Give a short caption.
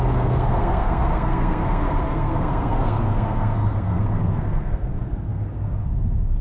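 A pickup truck's engine and road noise, heard inside the cab while driving.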